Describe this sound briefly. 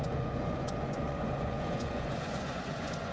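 EMD 567 diesel engines of a GP7u and GP9 locomotive pair running as the units move along the track, with scattered sharp clicks from wheels over rail joints.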